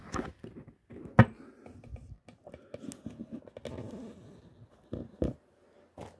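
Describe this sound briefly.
Cellophane shrink-wrap being torn and peeled off a perfume box.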